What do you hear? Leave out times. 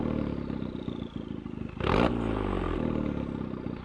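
Audi A3 engine through an Armytrix valved performance exhaust: it flares loudly and settles toward idle.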